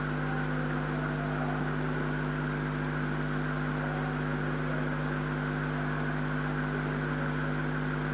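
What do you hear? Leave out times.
A steady machine-like hum: a low drone made of several steady tones over an even hiss, unchanging all through.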